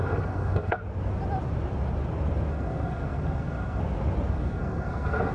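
Outdoor city street ambience: a steady low rumble of road traffic with faint distant voices, and one sharp click about half a second in.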